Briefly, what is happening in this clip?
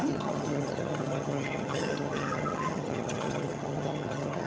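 Distant shouted voices carrying across a baseball field, in two bursts.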